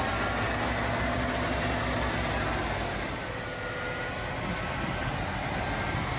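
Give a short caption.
1992 Ford Bronco's 4.9-litre inline-six engine running just after start-up.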